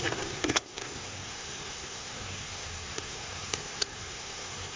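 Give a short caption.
Small clicks and taps from handling an LED lamp's bare LED circuit board and plastic housing on a workbench. The clicks are irregular.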